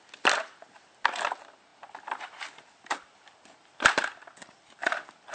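Polypropylene plate lock strips being set down around a steel road plate: about six sharp plastic knocks and clacks, the loudest about three and a half seconds in.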